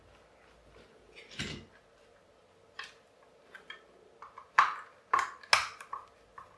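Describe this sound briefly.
Irregular small clicks and light knocks of plastic and metal parts as a hand blender's opened housing is pried apart with a screwdriver to get at the gearbox.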